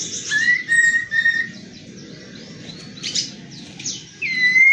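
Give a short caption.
Common iora (cipoh) singing.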